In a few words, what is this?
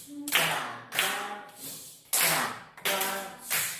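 hand clapping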